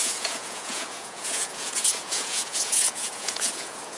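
Ratchet wrench turning out a flywheel bolt that has just broken loose, its pawl clicking in short rasping runs on the back strokes, several times and unevenly spaced.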